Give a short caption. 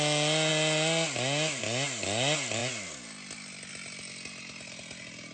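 Large professional two-stroke chainsaw cutting trembesi wood.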